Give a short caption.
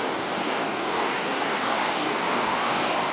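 Ocean surf breaking on a sandy beach.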